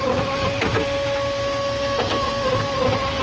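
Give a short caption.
Leadscrew-driven 3D printer's stepper motors running through a print.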